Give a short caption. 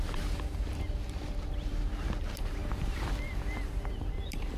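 Wind rumbling on the microphone at the riverbank.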